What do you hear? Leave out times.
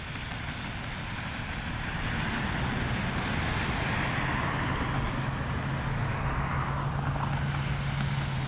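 Airbus A320-212's two CFM56 turbofan engines spooling up to takeoff thrust for the takeoff roll.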